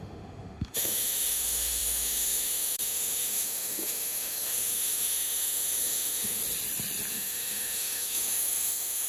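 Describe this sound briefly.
Tap water running into a ceramic bathroom basin and splashing as the basin is scrubbed with a sponge under the flow.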